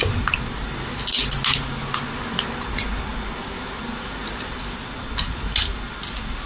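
Light plastic clicks and taps from the clear acrylic plates of a 100-hole manual capsule filler and the capsules in them as they are handled. The clicks are irregular, the sharpest pair coming about a second in.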